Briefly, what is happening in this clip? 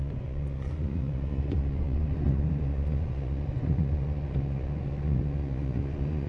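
Steady low rumble of a car's engine and tyres heard from inside the cabin while driving on a wet road, with a few light clicks.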